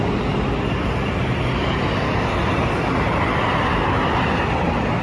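City street traffic: a steady rush of road noise from passing cars, swelling slightly about three and a half seconds in.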